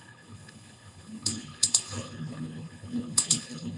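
A few faint computer mouse clicks: three quick clicks about one and a half seconds in, then two more near the end, as the presentation slides are advanced.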